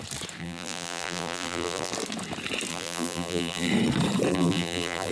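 Crackling and rustling as handfuls of fried cashew nuts and black raisins are scooped off a steel tray and dropped into a large pot of hot payasam, with a ladle stirring the liquid. It grows louder after about a second.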